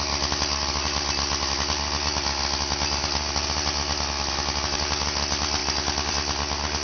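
Chainsaw idling steadily, an even, fast-pulsing motor sound with no revving.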